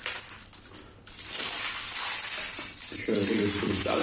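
Aluminium foil wrapper crinkling as it is peeled off a bar of white chocolate: a few light clicks at first, then a longer stretch of rustling from about one and a half seconds in.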